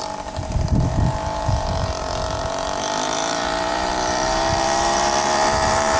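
Motorcycle engine accelerating as it comes closer, its pitch rising steadily and its sound growing louder over the last five seconds.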